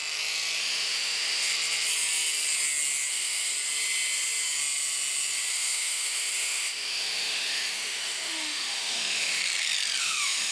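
Angle grinder grinding a chainsaw's sheet-steel muffler clamped in a vise, with a steady motor whine. Near the end it is lifted off the work, and the motor winds down with a falling pitch.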